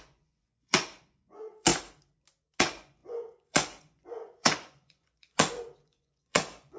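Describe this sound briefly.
Steel sledgehammer striking the back of an axe head driven into a willow round, splitting it along its grain.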